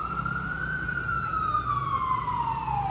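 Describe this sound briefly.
Emergency vehicle siren in a slow wail.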